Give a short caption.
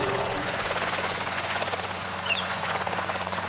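Steady low mechanical hum with a fast, even beating, of the kind a helicopter's rotor makes, holding one pitch throughout.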